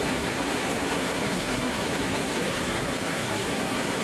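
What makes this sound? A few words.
noise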